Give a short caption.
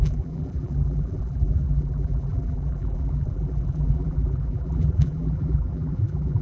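Car engine and road rumble.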